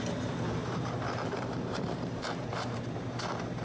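1949 Westinghouse H-223 tube television running, with a steady low hum and a series of short scratchy crackles, mostly in the second half.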